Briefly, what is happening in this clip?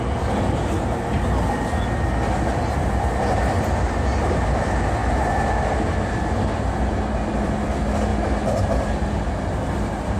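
Running noise of a JR East E233-3000 series electric commuter train moving along the line: a steady rumble of wheels on rail with light rail-joint clicks and faint steady motor tones.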